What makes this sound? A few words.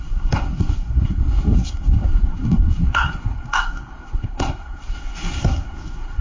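firewood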